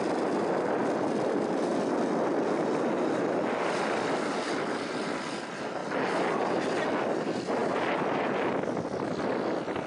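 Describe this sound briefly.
Paramotor engine and propeller running.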